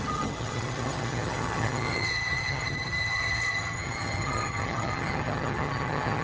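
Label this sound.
train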